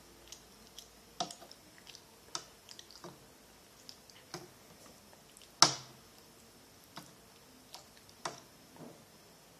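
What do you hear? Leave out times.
A small child chewing pasta, with scattered clicks and taps of a metal fork against a plate.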